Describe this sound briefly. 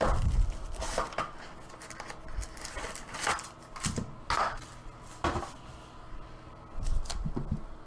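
Plastic shrink wrap being torn and crinkled off a sealed trading-card hobby box by hand, with separate taps and knocks as the box is handled on a table.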